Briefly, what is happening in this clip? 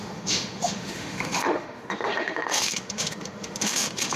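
Irregular metallic clinks and knocks in busy clusters with short pauses, from metal objects being handled.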